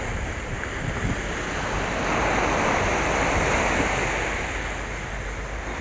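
Small ocean waves breaking and washing up a rocky sand beach; the surf swells louder about halfway through, then eases. Wind rumbles on the microphone.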